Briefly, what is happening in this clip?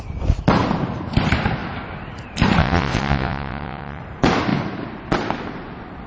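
Fireworks display.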